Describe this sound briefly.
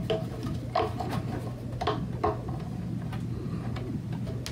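Irregular light clicks and taps of a screwdriver and fingers on a small air compressor's metal pulley and rubber belt, as the belt is levered into the pulley grooves.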